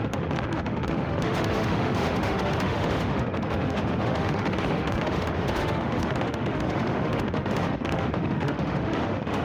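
Wind buffeting the microphone over the steady rushing road noise of a car driving at motorway speed.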